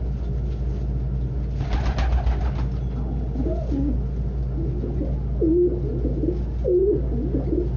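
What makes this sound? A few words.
pigeon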